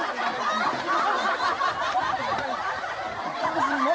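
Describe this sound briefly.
Several people laughing and snickering at once, many voices overlapping.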